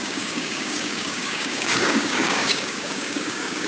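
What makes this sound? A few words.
stream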